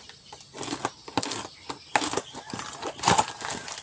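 Plastic packaging rustling and crinkling as a parcel is opened by hand, with scattered sharper clicks and taps.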